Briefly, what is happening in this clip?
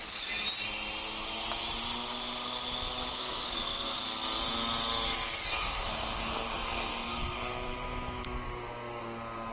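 A radio-controlled Extra model plane's DLE 20 single-cylinder two-stroke petrol engine running in flight, its pitch rising and falling repeatedly as it manoeuvres and passes, with several louder surges.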